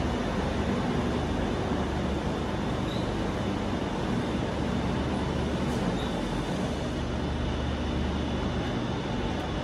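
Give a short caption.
Madrid Metro 2000-series train in an underground station.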